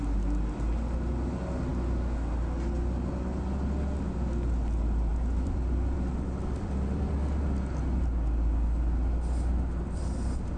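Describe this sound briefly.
Bus engine and road rumble heard from inside the moving bus: a strong, steady low drone, with the engine note rising and falling as the bus changes speed.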